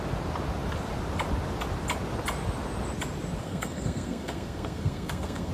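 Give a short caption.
Squirrel scolding with sharp, irregular clicking chucks, irate at an intruder, joined now and then by thin high notes.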